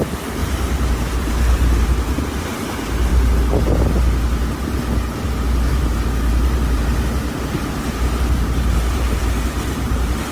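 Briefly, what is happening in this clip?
Wind buffeting the microphone on a motorboat under way, over the rush of its wake and the drone of its engine.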